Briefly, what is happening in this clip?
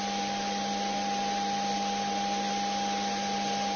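Electric paint sprayer running steadily as varnish is sprayed through a hose-fed spray gun: an even motor hum with hiss.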